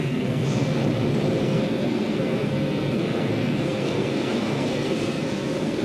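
Steady low mechanical rumble with a faint held hum, the machinery noise of an aircraft hangar in a film soundtrack, coming in just after the start.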